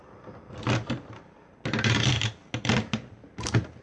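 Plastic Lego models being handled and set down on a plastic baseplate: a run of clicks and clatters, loudest in a dense cluster about two seconds in.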